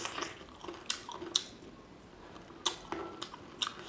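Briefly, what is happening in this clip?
Close-miked eating of chicken curry with rice: wet chewing and lip smacking, with many short sharp clicks coming irregularly throughout.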